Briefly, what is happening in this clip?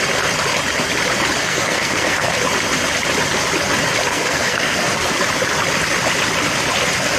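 Shallow rocky stream running, water spilling in a small cascade over rocks into a pool: a steady, even rush and babble of water.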